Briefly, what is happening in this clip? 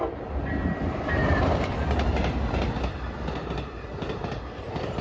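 Train passing.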